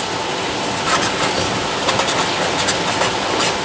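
A pen writing on paper: faint, short scratching strokes.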